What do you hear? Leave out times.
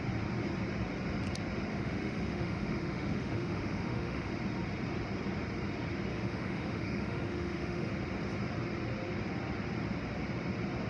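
Automatic tunnel car wash running: water spray and spinning cloth brushes over machinery hum, a steady rushing noise heard through the viewing window's glass.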